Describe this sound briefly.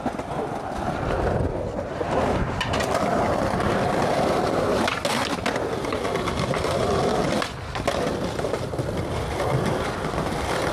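Skateboards rolling over stone paving, with a run of sharp clacks as boards are popped, land and hit granite ledges, and the trucks scrape along the ledge edges.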